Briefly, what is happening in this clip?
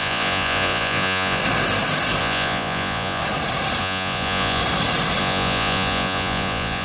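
CASA C-212 Aviocar's twin Garrett TPE331 turboprop engines running steadily at ground idle, propeller drone and turbine whine together.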